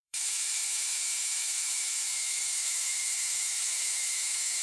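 Mist coolant sprayer's nozzle hissing steadily as compressed air atomizes coolant into a fine spray, with a faint steady whistle in the hiss. It starts abruptly about a third of a second in.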